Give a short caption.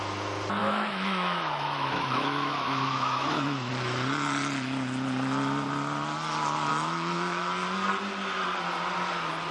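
Racing car engine, a small-displacement group N hillclimb car, revving hard and changing gear as it climbs, its pitch rising and falling again and again.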